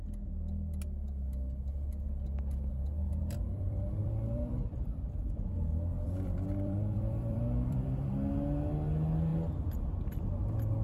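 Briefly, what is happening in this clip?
12A bridgeported rotary engine, heard from inside the car's cabin while driving.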